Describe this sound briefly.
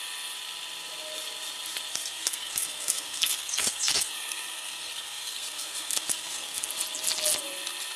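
Workshop tool sounds in sequence. First comes intermittent scraping of a hand tool on a hardwood edge.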